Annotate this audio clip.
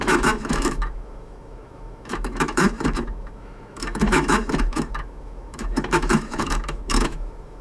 Sound effects > Objects / House appliances
GAMECas-Blue Snowball Microphone, CU Slot Machine, Antique, Lever Pulls Nicholas Judy TDC
An antique slot machine lever pulls.